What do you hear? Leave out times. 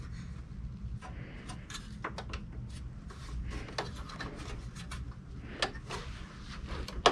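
Handling noise from hands working inside an open computer tower's sheet-metal chassis: scattered clicks, taps and light knocks of parts and cables.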